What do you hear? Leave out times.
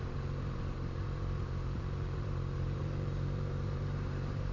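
BMW R nineT Pure's boxer twin pulling under way.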